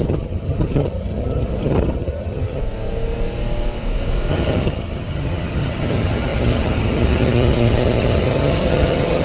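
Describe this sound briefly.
Race car engine heard from inside the stripped cockpit, its pitch rising and falling as it accelerates and slows through the corners, over steady road and wind noise.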